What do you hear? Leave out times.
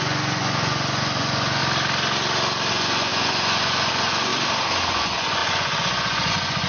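Sears Suburban SS12 garden tractor's Tecumseh engine catching right away and running steadily, its carburetor just adjusted.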